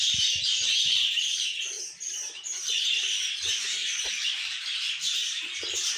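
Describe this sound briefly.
Budgerigars chattering without pause, a dense high-pitched twittering, with scattered soft knocks and rustles from a hand working in the wooden nest box.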